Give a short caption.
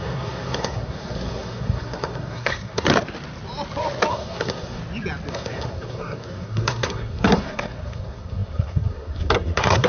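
Skateboard wheels rolling on concrete, broken by repeated sharp cracks of the tail popping and the board slapping down as flatground flip tricks are tried.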